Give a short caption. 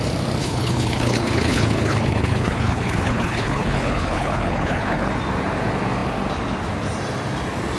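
Road traffic passing on a multi-lane road.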